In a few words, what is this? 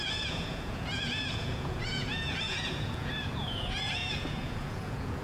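animal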